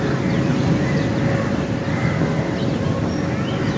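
Scattered short bird calls over a steady low rumble of outdoor background noise.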